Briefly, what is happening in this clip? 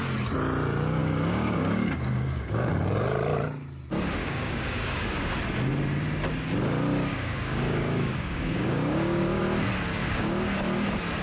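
Off-road buggy engine revving hard and unevenly, its pitch climbing and falling again and again as the buggy is driven flat out over rough ground on a timed run.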